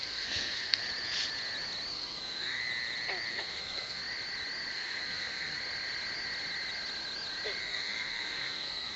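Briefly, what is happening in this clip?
Night chorus of frogs and insects.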